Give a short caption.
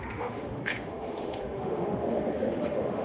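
Wind rumbling on the microphone, with a few light clicks.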